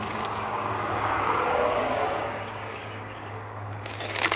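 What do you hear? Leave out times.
Road traffic: a vehicle passing.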